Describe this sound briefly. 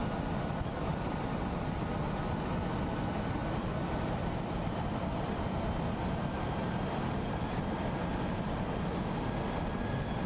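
Onboard a Honda electric race motorcycle launching from a standing start.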